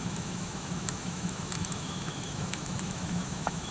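Wood fire burning in a small camp wood stove with its door open: a steady soft hiss with scattered crackles and pops.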